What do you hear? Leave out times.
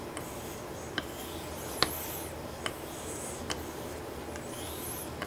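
Straight razor honed in laps on a soft Japanese natural whetstone under a fine, half-dried slurry: a faint, steady scratchy rubbing.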